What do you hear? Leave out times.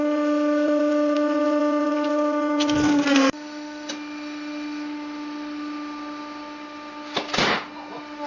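Hydraulic press pump humming steadily at one pitch while the ram crushes things.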